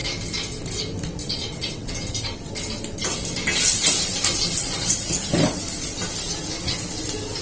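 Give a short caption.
Finely chopped ginger sizzling in a little hot oil in a steel kadai.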